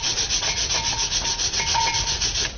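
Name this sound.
wire brush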